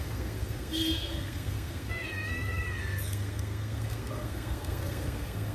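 Street cat meowing: a short meow at the start, then a longer drawn-out meow about two seconds in that rises and falls, and a faint one near the end, over a steady low rumble.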